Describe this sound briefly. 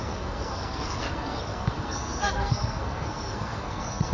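Football match sounds: a few dull thuds, typical of a ball being kicked, over a steady background hiss, with many short high chirps throughout.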